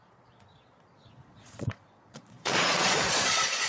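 A hockey stick cracks against a puck, and under a second later glass shatters in a loud crash that fades over about a second: the shot has broken glass.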